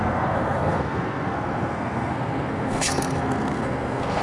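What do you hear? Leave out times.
Steady wind and water noise over open water.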